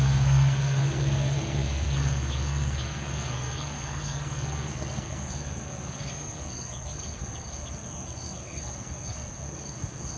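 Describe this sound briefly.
Insects trilling.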